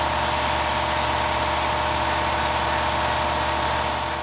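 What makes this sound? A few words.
machine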